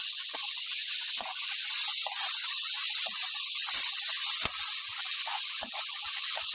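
Grated vegetables sizzling in a frying pan as they are stirred: a steady hiss with a few light taps of the spatula against the pan.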